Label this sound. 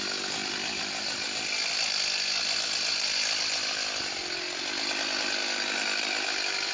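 chainsaw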